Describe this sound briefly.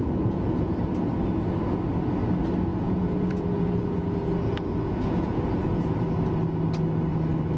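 Boeing 737-900ER cabin noise while taxiing: the CFM56-7B engines run steadily at low thrust under a dense rumble.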